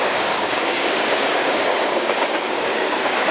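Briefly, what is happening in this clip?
Freight train of tank cars rolling past close by: a steady, loud noise of steel wheels running on the rails, with a clatter as the wheels pass over the rail joints.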